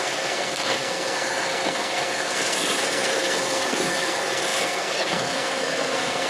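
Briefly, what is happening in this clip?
iRobot Roomba 650 robot vacuum running on a hardwood floor: a steady motor whine over the hiss of its brushes and suction, with a few brief knocks.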